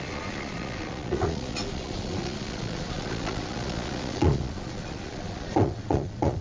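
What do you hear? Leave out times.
Chinese cleaver chopping marinated goose on a cutting board.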